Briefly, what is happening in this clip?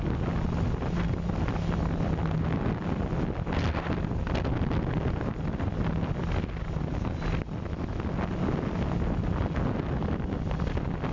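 Multirotor drone's electric motors and propellers droning steadily overhead, with wind buffeting on the microphone.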